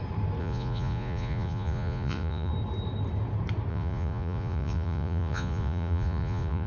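Metal spoon scraping and clicking against a bowl as moist kheema is scooped out onto a plate, with scattered light clinks and one sharper clink near the end, over a steady low hum.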